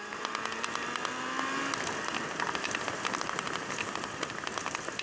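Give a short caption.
Yamaha YZF600R Thundercat's inline-four engine pulling away.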